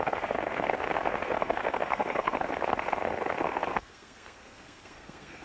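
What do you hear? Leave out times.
Several horses galloping, a dense rapid clatter of hooves.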